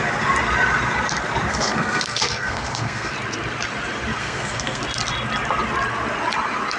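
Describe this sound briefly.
Low, steady traffic rumble heard from inside a car in slow, congested traffic, with scattered sharp light clicks now and then.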